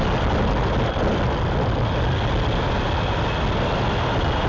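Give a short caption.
Race vehicle's engine running hard with road and wind noise, loud and unbroken, as picked up by a camera mounted on board; faint pitch lines waver as the engine speed rises and falls through the turns.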